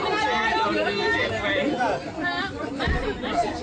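Chatter of several people talking at once, overlapping voices with no single clear speaker, and a brief low thump about three seconds in.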